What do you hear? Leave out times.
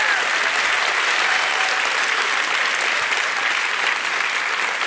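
Large audience applauding steadily.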